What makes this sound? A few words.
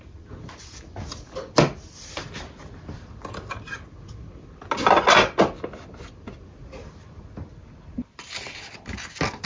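coffee maker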